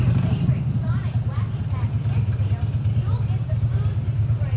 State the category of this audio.
Sound effects > Vehicles